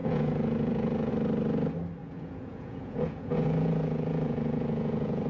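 Cummins N14 diesel engine of an International truck, heard from inside the cab, running loud at a steady pitch in two spells. The first lasts about a second and a half. After a lull of about a second and a half, the second lasts about two seconds and cuts off sharply near the end.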